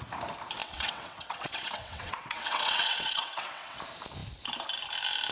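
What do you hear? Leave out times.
Chain hoist being worked to lower a heavy cast-iron vise body, its chain rattling and its mechanism clicking in three runs.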